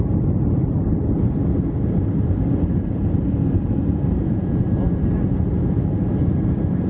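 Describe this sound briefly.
Airbus A319 cabin noise on approach: the jet engines and rushing air running steadily, with a constant low hum.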